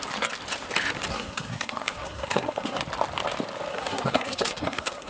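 Irregular knocks, clicks and rattles from a homemade steel-tube go-kart as it is rolled on its knobbly tyres over pavement and a kerb.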